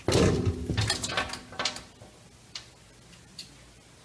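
A kitten jumping against a mirrored sliding closet door: a sharp knock about a third of a second in, then a quick run of softer rattling knocks over the next second and a half, and two faint ticks later.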